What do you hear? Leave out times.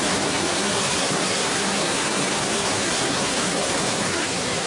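The Rhine Falls, a large river waterfall, heard from close beside the falling water: a steady, unbroken rush of water.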